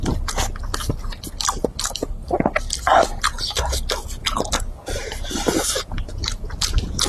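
Close-up sounds of a person chewing a mouthful of braised beef brisket, potatoes and rice, with many short sharp mouth clicks.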